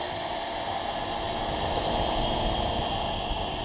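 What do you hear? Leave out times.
Small electric quadcopter's propellers buzzing steadily in hover, a whining hum with several steady tones.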